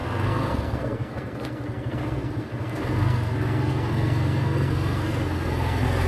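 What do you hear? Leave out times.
Motorcycle engine running at low speed through the whole stretch, its low hum swelling and easing as the throttle is opened and closed.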